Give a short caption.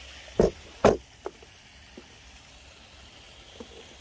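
Steady splashing rush of water from a homemade venturi dredge nozzle, driven by a 12 V 1100 GPH bilge pump, with a few sharp knocks from handling the rig.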